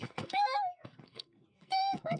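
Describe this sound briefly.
A young girl squealing in two long, high-pitched cries, excited and half protesting, half laughing.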